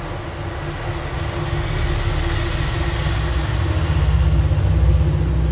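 A low rumble that swells, is loudest about four to five seconds in, then fades again, over a faint steady hum.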